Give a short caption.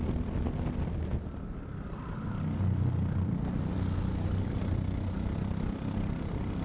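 Briggs & Stratton LO206 four-stroke single-cylinder kart engine running hard at racing speed, heard on board.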